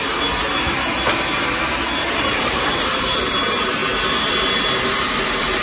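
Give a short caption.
Handheld hair dryer blowing on hair.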